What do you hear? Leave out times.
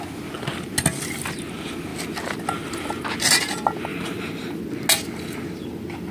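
A few scattered sharp knocks and clicks over a steady low background noise.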